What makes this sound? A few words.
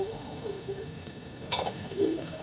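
spoon on pot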